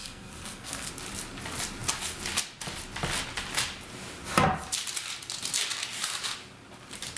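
Hands patting and pressing raw ground beef and pork mixture flat on parchment paper: a run of quick, irregular soft pats and slaps, with one louder slap a little past the middle.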